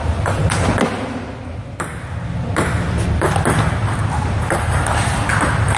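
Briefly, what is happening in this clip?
Table tennis balls clicking during a multiball drill.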